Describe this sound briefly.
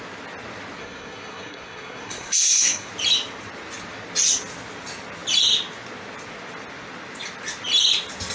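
Pet parrot giving short, high-pitched calls, about six in all.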